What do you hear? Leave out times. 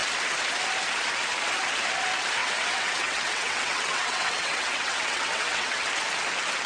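Sitcom studio audience applauding steadily.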